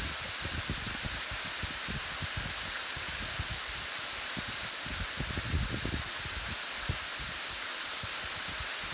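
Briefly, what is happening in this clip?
Waterfall pouring down a rock face into a splash pool, a steady rushing hiss of falling water.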